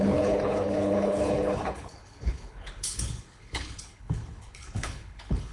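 Hotpoint WM63P washing machine's drum motor humming as the drum tumbles a load of towels, then stopping about two seconds in. In the pause that follows there are scattered soft knocks and clicks from the machine.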